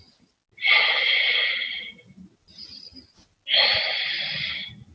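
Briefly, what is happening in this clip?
A woman breathing audibly and slowly while holding a yoga pose.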